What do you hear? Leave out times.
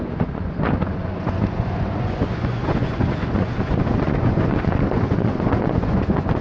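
Wind buffeting the microphone of a helmet-mounted camera in uneven gusts, over the steady running of a Honda VFR1200's V4 engine.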